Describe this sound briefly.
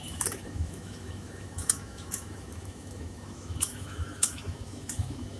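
Wet, irregular squelching and clicking of a hand mixing raw small fish and raw egg in a steel bowl.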